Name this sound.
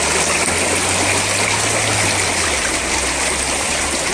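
stream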